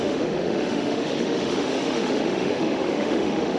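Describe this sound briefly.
Steady rushing of wind and breaking surf on an open beach, even and unbroken throughout.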